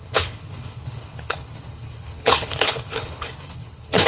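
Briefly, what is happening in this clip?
Long-handled harvesting chisel chopping into the frond bases of an oil palm to cut free a fruit bunch.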